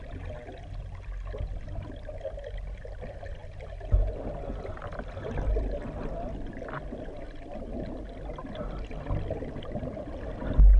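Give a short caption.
Water flowing through a fish ladder pool, heard underwater through a GoPro housing: a steady low rush of water and bubbles.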